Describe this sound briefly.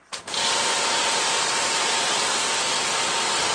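Pressure washer lance spraying a jet of water onto a car's front end.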